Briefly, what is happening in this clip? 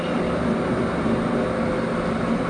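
Bridgeport milling machine running.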